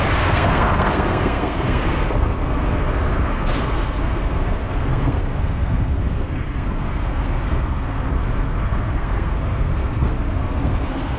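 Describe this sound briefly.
Steady wind buffeting on a bike-mounted camera's microphone over low road rumble from the bicycle rolling on pavement.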